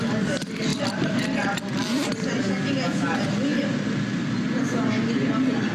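A man's voice speaking indistinctly over steady background noise, from a played sketch.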